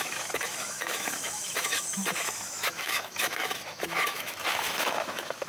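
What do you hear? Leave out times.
Irregular crackles, scrapes and light knocks of dry leaf litter and soil being stepped on and worked through on the forest floor. Insects shrill faintly and steadily behind it.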